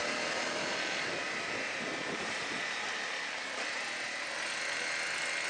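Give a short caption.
Honda CRF250L's single-cylinder four-stroke engine running under way on a gravel road, its note climbing with the throttle and dropping back again and again as it is ridden, under a steady rushing noise.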